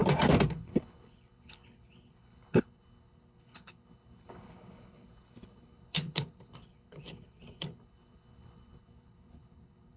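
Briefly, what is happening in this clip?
Handling noise as a chainsaw is taken apart on a workbench.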